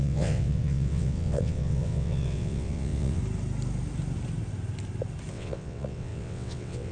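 A motor vehicle engine running, a steady low hum that gradually fades away, with one sharp click about one and a half seconds in.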